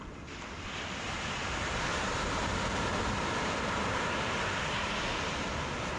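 Sea surf washing in on the shore: a rush of water that comes in about half a second in, swells over the next couple of seconds and eases a little near the end.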